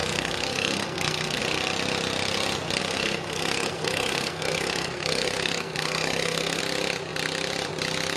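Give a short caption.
IH Cub Cadet garden tractor's small engine running steadily at high revs under load while it drags a weight-transfer sled in a tractor pull.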